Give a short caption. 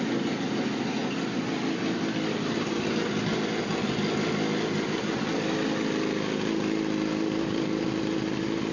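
Suzuki GSX-R1000 inline-four engine running through a custom-shortened 6-inch slip-on exhaust, idling steadily.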